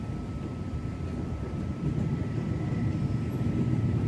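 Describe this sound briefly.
Running noise inside a moving TRA Tze-Chiang push-pull express coach: a steady low rumble from the wheels on the track.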